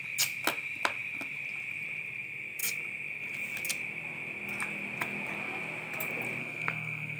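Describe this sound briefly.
Crickets chirring in a steady high tone, with scattered soft clicks from chewing fried bird meat.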